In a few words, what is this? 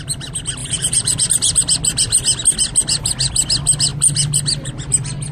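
chirping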